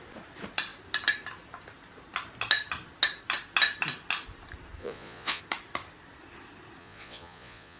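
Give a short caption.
A fork and spoon clinking against bowls as ingredients are mixed.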